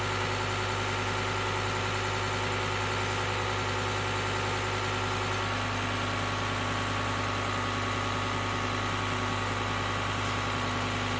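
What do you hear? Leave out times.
Diesel injection pump test bench running steadily, its drive motor spinning a Bosch diesel injection pump under test with a constant hum.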